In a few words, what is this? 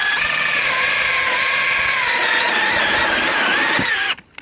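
drill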